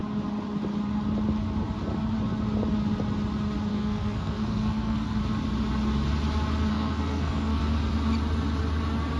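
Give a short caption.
Forage harvester and tractor engines running steadily while maize is chopped and blown into the trailer.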